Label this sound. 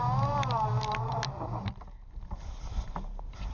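e-bike motor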